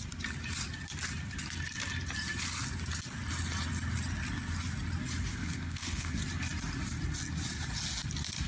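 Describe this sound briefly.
Thin leafy tree branches snapped and stripped by hand: sharp cracks and leaf rustling at irregular intervals.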